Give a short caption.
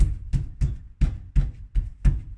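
A rolling pin knocking and thumping on the worktop as bread dough is rolled out.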